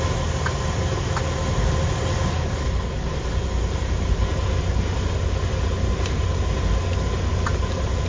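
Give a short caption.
Diesel engine of a Freightliner Cascadia semi truck idling steadily in neutral, heard from inside the cab as a continuous low rumble.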